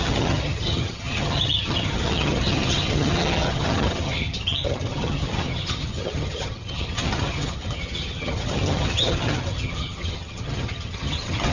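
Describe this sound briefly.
Small finches, European goldfinch and Eurasian bullfinch among them, bathing in a shallow water tray: repeated short bursts of wing-fluttering and splashing, with a few brief high chirps.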